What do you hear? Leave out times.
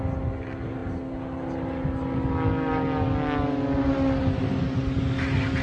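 Propeller-driven plane's engine droning overhead.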